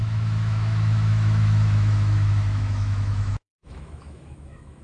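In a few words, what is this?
engine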